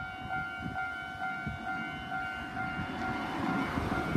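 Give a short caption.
Japanese railway level-crossing warning bell ringing in a fast, steady, repeated two-tone 'kan-kan' while the crossing is closed.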